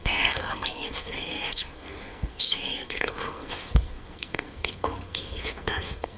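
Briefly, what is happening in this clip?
Fingers massaging and raking through a mannequin head's wig hair close to a sensitive microphone: an irregular stream of short, crackly rustling and scratching strokes.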